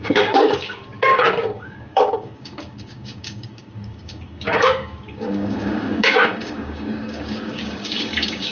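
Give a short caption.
Refined cooking oil being poured into an iron wok, with irregular glugs and splashes over a steady liquid rush.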